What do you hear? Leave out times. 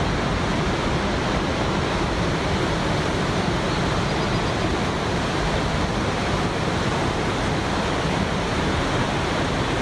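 Steady rush of a large waterfall.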